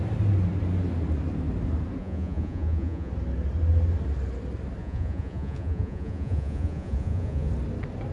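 Road traffic: cars running past, a steady low-pitched sound without a clear start or stop.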